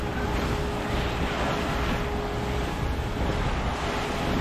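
Wind buffeting the microphone on a moving tour boat, over the steady noise of the boat's engine and water rushing past the hull. A thin, steady hum runs through it.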